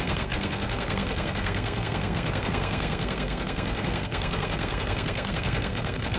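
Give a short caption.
Sustained automatic gunfire.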